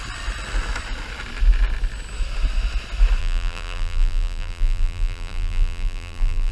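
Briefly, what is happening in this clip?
Electric brushless motor and propeller of a foam RC Cessna 170 model running with a steady whine as the plane taxis away, its pitch drifting slightly.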